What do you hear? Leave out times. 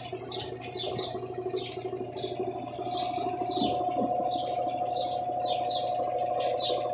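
Mueller Energy 8 kg top-load washing machine in its spin cycle, giving a steady motor hum. Birds chirp over it again and again in short falling notes.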